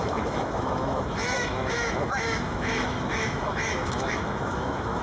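Canada geese calling: a quick series of about seven short honks, evenly spaced, from about one and a half seconds in to near the end.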